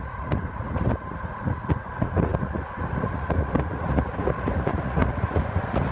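Strong wind buffeting the microphone as air is driven down the subway tunnel ahead of an approaching train, in uneven gusts, with a low rumble from the train beneath.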